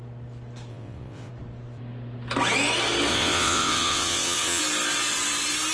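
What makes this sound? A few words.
circular saw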